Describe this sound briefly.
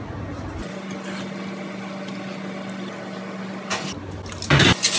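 A chef's knife slicing through a grilled beef roast on a plastic cutting board, with soft wet cutting sounds and small clicks over a steady low hum.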